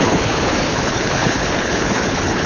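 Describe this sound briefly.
Onboard sound of a radio-controlled Transall C-160 scale model in flight: heavy wind rush on the wing-mounted camera's microphone, with a high motor and propeller whine that steps in pitch a few times.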